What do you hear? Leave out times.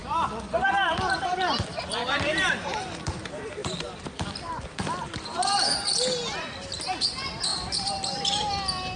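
A basketball bouncing on a hard outdoor court during play, sharp knocks scattered irregularly through, with players' voices calling out over it.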